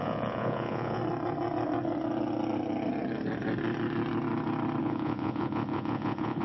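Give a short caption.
Turbocharged three-rotor 20B rotary engine of a Mazda 6 SP drag car running at a steady idle.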